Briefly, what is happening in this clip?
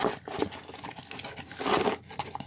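A dog eating cooked rice and chicken from a bowl: a continuous run of irregular chewing, smacking and mouthing sounds.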